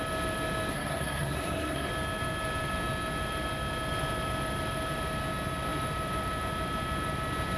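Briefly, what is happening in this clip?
Helicopter in flight heard from inside the cabin: a steady rotor and engine drone with a constant high whine.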